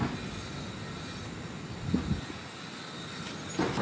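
Steady outdoor background noise with faint steady high tones, and three soft low thumps about two seconds apart.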